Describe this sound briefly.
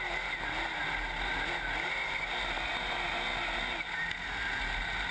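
Dirt late model race car's V8 engine running hard at racing speed, heard from inside the cockpit, loud and steady under the mix of engine and road noise.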